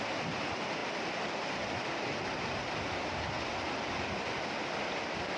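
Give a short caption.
A muddy flash flood in a mountain river channel, a steady, unbroken rush of churning water.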